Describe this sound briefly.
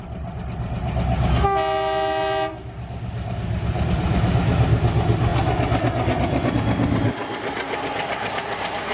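Diesel freight locomotives, an ALCO WDM-3A leading an EMD WDG-4, approaching.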